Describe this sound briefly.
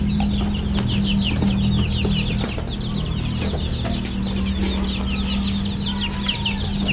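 A brood of young Bangkok game-fowl chicks peeping continuously, many high calls overlapping.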